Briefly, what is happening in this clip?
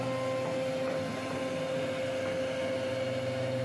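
CNC router spindle carving wood: a steady high whine over a hiss.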